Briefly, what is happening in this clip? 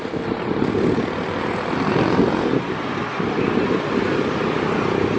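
Diesel engine of a CC 206 diesel-electric locomotive running steadily as it slowly moves a rake of passenger carriages during shunting, a continuous low rumble.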